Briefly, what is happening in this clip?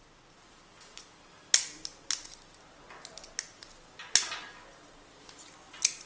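Plastic clicks, knocks and rubbing from handling a chest expander: resistance-tube ends being pushed into the slots of its plastic handle. The knocks come irregularly, several sharp ones standing out.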